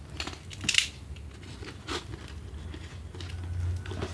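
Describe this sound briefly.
A utility knife cutting and scraping through packing tape and plastic wrap on a small cardboard parcel, with crinkling and irregular clicks and taps as the parcel is handled and turned. A steady low hum runs underneath.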